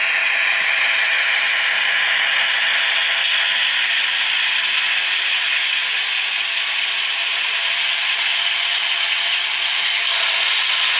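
Jouef Hornby BB 66000 HO-scale model diesel locomotive running on the layout, its Miniatures Passion sound decoder playing a diesel engine sound through the on-board speaker, mixed with the mechanical noise of the model's motor and wheels on the track. A sharp click sounds about three seconds in.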